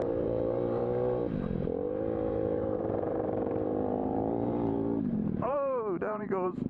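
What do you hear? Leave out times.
A small motorcycle engine running at steady revs.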